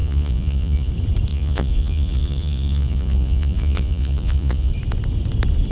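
Campfire crackling: scattered sharp pops and snaps over a steady low rumble, with faint high chirps behind.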